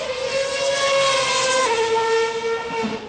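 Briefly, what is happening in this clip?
A Formula One car's 2.4-litre V8 engine at high revs passing by.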